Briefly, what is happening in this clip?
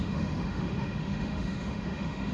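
Freight train of covered hopper cars rolling past a level crossing: a steady rumble of steel wheels on the rails, with thin steady high tones above it.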